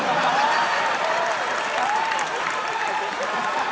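Audience applauding steadily, with a few voices rising and falling over the clapping.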